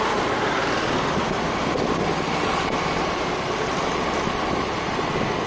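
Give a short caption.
Scooter riding along a town road: steady engine, tyre and wind noise with passing traffic. A short high-pitched tone.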